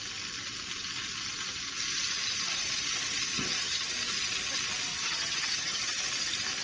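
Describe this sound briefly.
Pancake batter and melted butter sizzling on a hot electric griddle.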